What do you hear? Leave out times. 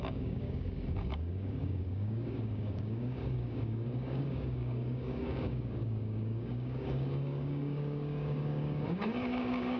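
Autocross race car's engine heard from inside the car. It is revved in rising steps.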